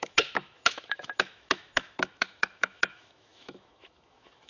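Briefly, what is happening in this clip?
Two bushcraft knives being batoned through short lengths of wood.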